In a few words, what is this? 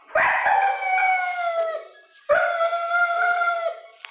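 dog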